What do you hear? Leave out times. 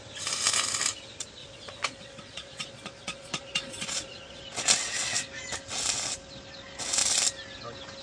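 Stick (arc) welding on a steel can.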